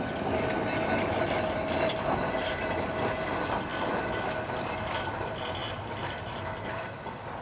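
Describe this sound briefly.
Blackpool heritage electric tram running on the rails.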